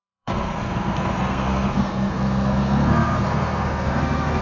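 Heavy eight-wheel off-road trial truck's engine running steadily as the truck crawls across a muddy slope, its pitch shifting slightly about three seconds in.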